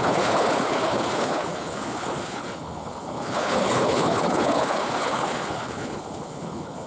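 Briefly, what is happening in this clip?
Surf breaking and washing up a sandy beach.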